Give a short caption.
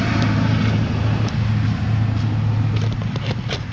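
Mobility scooter's electric drive motor running with a low hum that steps up and down in pitch, over scattered scrapes and knocks.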